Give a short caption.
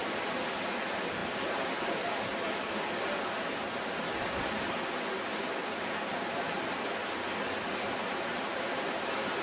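Fast-flowing floodwater rushing and churning down a street in a steady, loud torrent.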